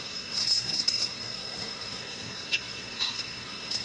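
A kitten giving two short, high chirping mews a little past halfway, each falling in pitch, calling up at a toy out of its reach. A brief rustle comes earlier, about half a second in.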